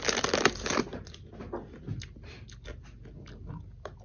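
Crunching and chewing of toffee-coated popcorn, busiest in the first second, then softer scattered crunches.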